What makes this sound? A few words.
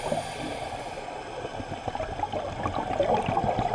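scuba bubbles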